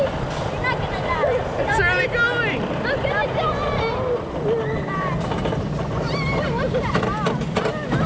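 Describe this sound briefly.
Wild mouse roller coaster car running along its track with a steady low rumble, through the lift hill and the turns on the top level. Several short high-pitched squeals that rise and fall come at intervals over it.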